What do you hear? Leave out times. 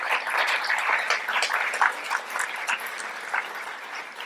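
Audience applauding, many hands clapping together.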